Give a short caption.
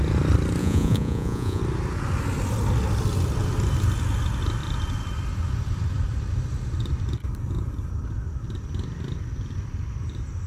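Airbus A320's twin jet engines spooling up for takeoff.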